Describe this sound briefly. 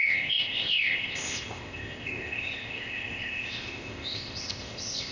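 Small birds chirping in repeated bursts of short, high calls, over a faint steady low hum.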